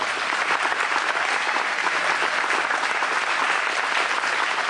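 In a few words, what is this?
applause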